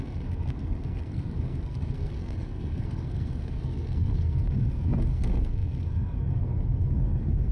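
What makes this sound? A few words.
road traffic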